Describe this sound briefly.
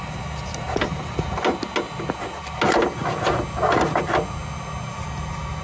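A scattered series of sharp clicks and knocks with some rustling.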